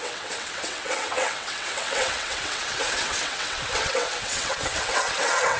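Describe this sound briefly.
Cane corsos eating from stainless steel bowls: irregular crunching and clinking of the metal bowls as they feed.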